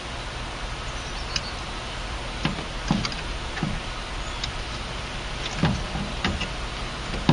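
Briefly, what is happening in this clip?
Scattered small clicks and rustles of hands handling a car door speaker and its wiring.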